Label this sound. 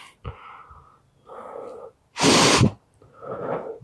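sneeze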